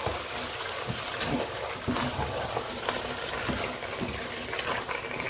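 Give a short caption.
Wooden spatula stirring a thick mix of meat and ground egusi in a stainless steel pot: faint wet squelching with soft, irregular knocks and scrapes against the pot.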